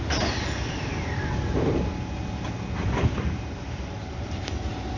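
Interior of an SMRT C151 train as the doors slide shut with a couple of knocks, then the train starts to move off with a steady low rumble from its running gear and GTO-chopper traction motors.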